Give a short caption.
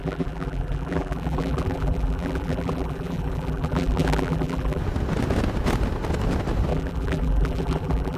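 Riding noise from an Aprilia SXR160 scooter at highway speed: wind rushing over the microphone with road and engine rumble underneath.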